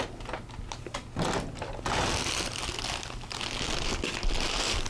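Plastic packaging crinkling and rustling as a toy vehicle is pulled out of its wrapping, loudest near the end, with a short click just before.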